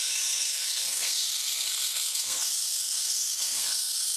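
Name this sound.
steam locomotive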